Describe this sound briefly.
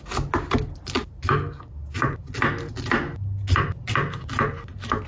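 Plastic wrapping rustling.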